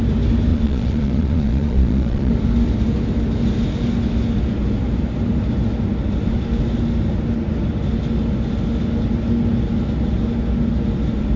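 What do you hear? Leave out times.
Ferry's engines running under way: a steady low rumble with a constant hum over it.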